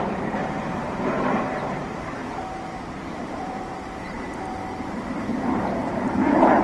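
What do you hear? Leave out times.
Four-engine Boeing 747 Shuttle Carrier Aircraft, carrying Space Shuttle Endeavour on its back, flying overhead: a steady jet rumble with slow swells in loudness.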